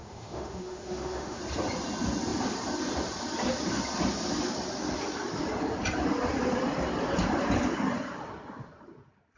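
A two-car Tatra T6A5 tram set passes close by: a rising rumble of steel wheels on rails, with knocks over the rail joints and points. A faint whine climbs in pitch as it goes past, and the sound dies away near the end.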